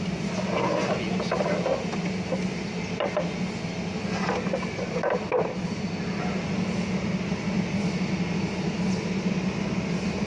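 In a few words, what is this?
machine hum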